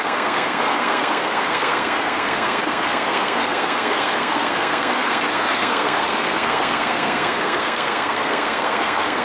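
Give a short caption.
Steady rain falling, a continuous hiss with many small irregular drop ticks.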